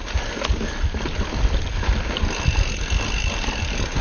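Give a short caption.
A mountain bike ridden fast over a dirt forest trail, heard from a camera on the rider: a low rumble of wind buffeting and tyres on dirt, with scattered knocks and rattles as the bike goes over bumps.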